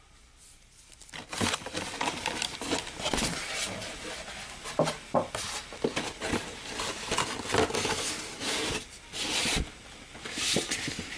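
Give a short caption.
Plastic parts bags and the cardboard kit box being handled as a plastic model kit is packed back into its box.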